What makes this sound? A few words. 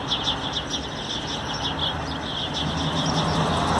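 car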